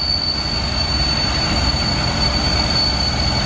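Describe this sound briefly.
LDH 125 diesel-hydraulic locomotive approaching with a passenger train.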